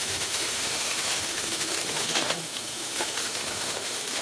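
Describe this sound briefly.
Bagless upright vacuum cleaner running over carpet with its brushroll sucking up a patch of dry debris: a constant crunching, with grit rattling and clattering through the machine over the steady motor.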